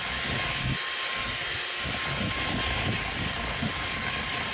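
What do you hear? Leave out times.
Cordless drill spinning a paddle mixer in a plastic cup of deep-pour epoxy resin, stirring in the hardener and blue mica powder.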